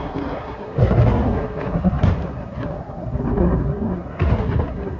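Thunder from a lightning storm: a sudden crack right at the start and another about a second in, deep rumbling between, and a further clap near the end.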